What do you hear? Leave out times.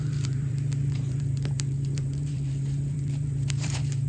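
Small kindling fire of dry twigs crackling while sticks are laid and snapped onto it, giving scattered sharp clicks and snaps. A steady low hum runs underneath.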